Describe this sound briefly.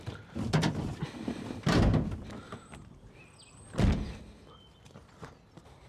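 Pickup truck's tailgate and hardtop canopy rear door being shut: several dull thuds and knocks.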